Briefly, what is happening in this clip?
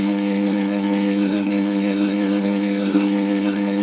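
Steady electrical hum of a lit neon sign.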